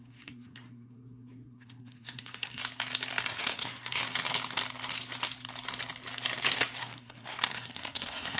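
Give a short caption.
Plastic packaging crinkling and rustling as it is handled.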